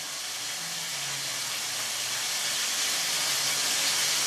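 Beef köfte frying in a pan: a steady sizzle that slowly grows a little louder.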